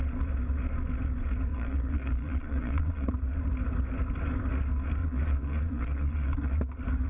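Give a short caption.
Steady rumbling noise of a mountain bike riding along a dirt road, heard through a camera mounted on the bike: the knobby tyre rolling over packed dirt and gravel, with heavy low wind noise on the microphone.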